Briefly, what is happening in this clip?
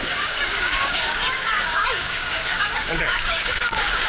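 Pool water sloshing and lapping right at a waterproof action camera riding half-submerged at the surface.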